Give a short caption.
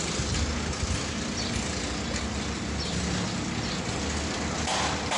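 Steady low background rumble.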